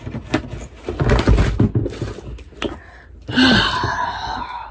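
Handling and movement noises: light knocks and rustling, with a sharper thump a little under two seconds in, then a louder stretch of rustling and scuffling near the end.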